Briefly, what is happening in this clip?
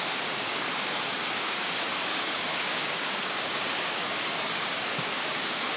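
Cusarare Falls, a tall waterfall pouring down a rock face and crashing into its pool: a steady, unbroken rush of water.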